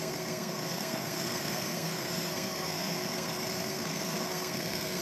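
ComMarker B4 fiber laser engraver running as it marks an image onto a card, a steady hiss with a few constant tones underneath.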